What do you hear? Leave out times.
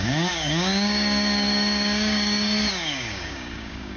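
Kubota MX5400 tractor's diesel engine running steadily.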